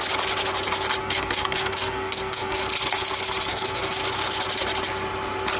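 A hand nail file rasping in quick back-and-forth strokes across an acrylic dip-powder nail to shape it, with a couple of brief pauses.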